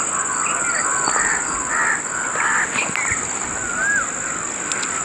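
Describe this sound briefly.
Birds calling repeatedly with short harsh calls and one rising-and-falling whistle, over a steady high-pitched tone, with a few sharp clicks.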